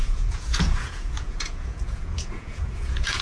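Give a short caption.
Small clicks and rustles of a GoPro accessory being handled and fitted.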